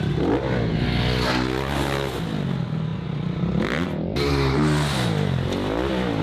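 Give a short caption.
Motocross bike engines revving up and down in repeated rising and falling surges through freestyle ramp jumps.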